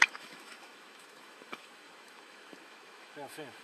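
Steady rush of river water, with one sharp click just after the start and a few faint ticks.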